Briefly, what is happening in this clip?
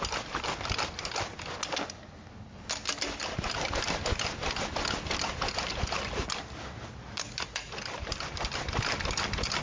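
Socket ratchet clicking in quick runs as main bearing cap bolts are backed out one after another.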